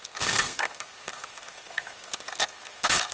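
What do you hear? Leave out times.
A few clicks and knocks as a steel cabinet panel is handled on a workbench.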